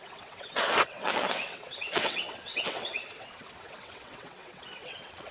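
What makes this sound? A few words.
cable wires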